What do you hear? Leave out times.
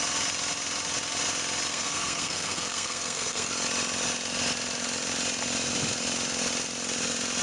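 Sky Drill boom-mounted anchor drilling rig boring anchor holes into a slope: loud, steady machine noise.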